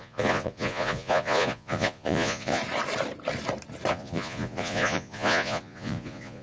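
Small wet fish being stirred and rubbed against each other and a plastic basin with a stick: quick, irregular scraping and squelching strokes, a few each second.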